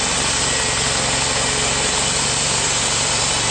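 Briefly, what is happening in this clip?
Timberking B-20 portable bandsaw mill running with its blade turning.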